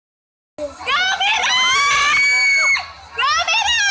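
Young people screaming in high-pitched, drawn-out shrieks: one long scream begins just under a second in and holds for about two seconds, and another starts near the end.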